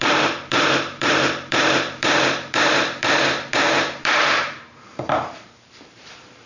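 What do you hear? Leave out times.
A hammer made from an epoxy-resin-hardened book (book micarta) driving nails into a pine board.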